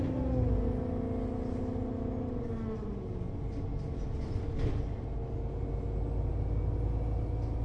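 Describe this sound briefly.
Solaris Urbino 18 IV articulated bus's DAF diesel engine and Voith Diwa 6 automatic gearbox. The engine note falls.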